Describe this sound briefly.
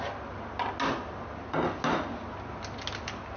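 A few sharp knocks of a metal hand grater and a block of cheese being put down on a wooden chopping board and a plate.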